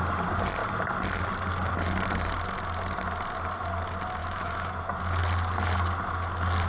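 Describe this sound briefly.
Steady rush of air over an Icaro2000 RX2 hang glider and its keel-mounted camera in soaring flight, with a few brief clicks and rattles from the glider's frame.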